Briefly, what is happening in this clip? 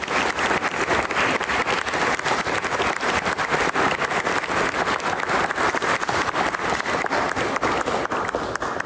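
A concert band's last chord dies away in the hall.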